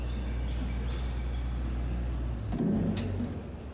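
GMG electric slab scissor lift lowering its platform: a steady low hum from its hydraulics that stops short about two and a half seconds in, followed at once by a single clunk and a lighter click.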